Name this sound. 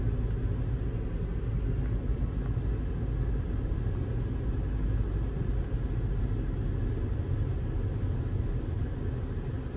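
car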